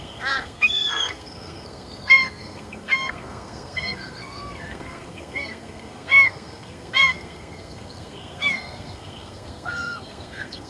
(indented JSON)
{
  "title": "gulls near boat harbour in Puise, Estonia",
  "description": "Gulls, wind, skylark, Estonia, Matsalu, Puise",
  "latitude": "58.77",
  "longitude": "23.45",
  "altitude": "3",
  "timezone": "Europe/Tallinn"
}